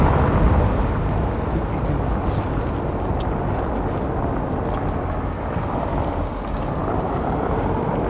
Berlin: Vermessungspunkt Friedel- / Pflügerstraße - Klangvermessung Kreuzkölln ::: 18.01.2011 ::: 16:46